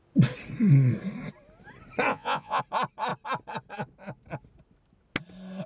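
A man laughing hard. An opening outburst gives way to a run of short, rhythmic 'ha' bursts at about four a second, then a high laugh that slides up and down near the end. A single sharp click comes about four and a half seconds in.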